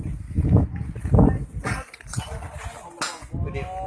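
Men's voices calling out over loud low rumbling bursts on a phone microphone, the loudest a little under a second in and about one and a half seconds in; a short raised voice is heard near the end.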